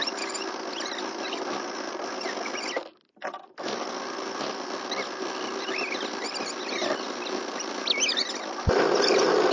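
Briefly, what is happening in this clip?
Small fishing boat's motor running with a steady high-pitched whine that sounds like a buzzing fly.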